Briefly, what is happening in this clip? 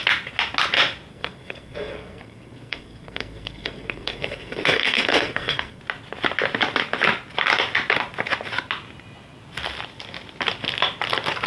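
Small packaging bags crinkling and rustling as they are handled and opened, in irregular bursts with short pauses between.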